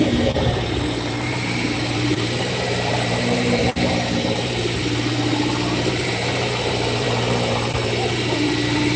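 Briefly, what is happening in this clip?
Steady drone of the fishing boat's engine.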